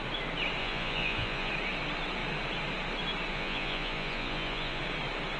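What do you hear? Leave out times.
Red-tailed hawk nestlings peeping during a feeding: a rapid, continuous scatter of faint high chips over a steady background hiss.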